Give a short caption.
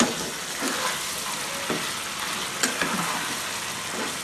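Mutton curry sizzling in a nonstick pan while a metal spatula stirs and scrapes through it.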